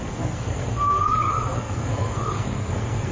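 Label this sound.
bird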